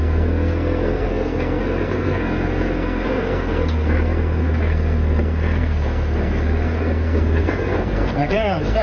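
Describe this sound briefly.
Manual 4WD's engine pulling steadily in first gear low range as it climbs a steep hill, heard from inside the cab. The low engine note swells and eases as the load changes.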